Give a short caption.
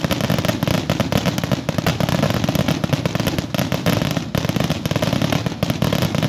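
Fireworks finale barrage: aerial shells bursting and crackling in a rapid, unbroken string of overlapping bangs.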